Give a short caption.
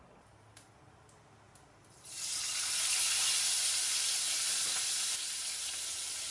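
Food sizzling loudly in a hot pan while being stir-fried, with a few sharp clicks.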